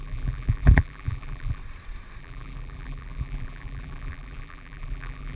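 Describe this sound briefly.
Mountain bike ridden over a rough dirt and stone track, heard from a camera mounted on the bike or rider. Wind and tyre rumble run steadily under it, with sharp knocks and rattles as the bike hits bumps and stones.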